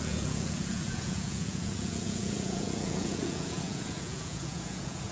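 Steady outdoor background noise: a low rumble with an even hiss above it, slightly louder in the first half and easing off toward the end.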